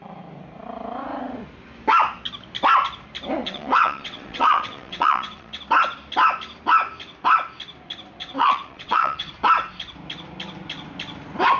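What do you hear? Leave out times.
Small dogs barking repeatedly.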